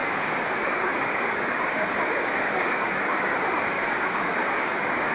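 Steady shortwave static hiss from a Perseus SDR tuned to a weak AM pirate signal on the 90 m band. The hiss is narrow and dull, with no treble above about 2.5 kHz.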